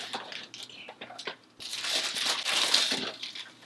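Cardboard box and plastic packaging being handled as a gown is unpacked: scattered crinkles and rustles, then a louder crinkling rustle lasting about a second and a half, starting about two seconds in, as the dress is pulled out.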